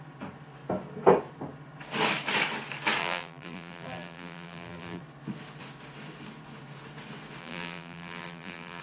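Things being handled and taken out of a kitchen wall cupboard: a few sharp knocks in the first second and a half, the loudest a little over a second in, then a stretch of rustling and clatter, and one more knock midway. A steady low hum runs underneath.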